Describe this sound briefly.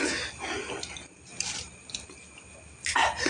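Close-miked eating of a heap of fried instant noodles: irregular wet chewing and mouth noises, with a fork clicking and scraping on the plate.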